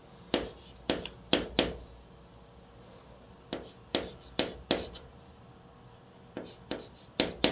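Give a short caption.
Chalk writing on a green chalkboard: short tapping and scratching strokes as a hanja character and Korean letters are written.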